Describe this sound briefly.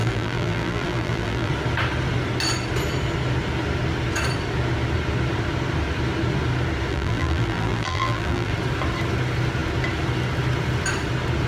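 Cooking oil heating in a non-stick wok, with a steady hum and faint sizzle throughout. A handful of light, sharp taps of a wooden spatula against the pan are scattered through it.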